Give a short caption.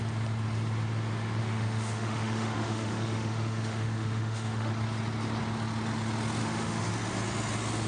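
Heavy diesel engines of road-paving machinery and dump trucks running steadily, a continuous low hum.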